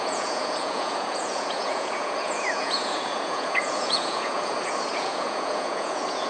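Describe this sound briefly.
Outdoor ambience of a steady insect drone, crickets or similar, in several high, even-pitched bands over a constant background hum.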